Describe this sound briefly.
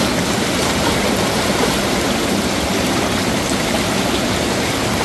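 Steady rushing of a shallow stream's flowing water.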